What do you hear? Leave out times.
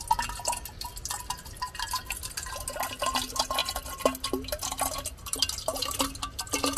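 Water pouring into a container, its ringing pitch rising steadily as the container fills.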